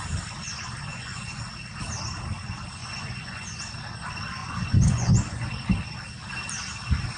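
Steady outdoor insect drone from crickets, with short high chirps repeating every second or so and a few low thumps about four and a half seconds in.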